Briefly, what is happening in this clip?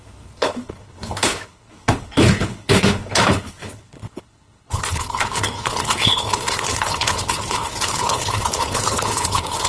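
Kitchen work sounds: a metal pot and utensils knocking and clinking.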